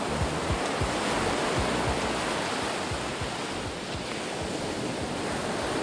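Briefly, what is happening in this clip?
Ocean surf washing up the beach: a steady rush of breaking waves and foam over sand.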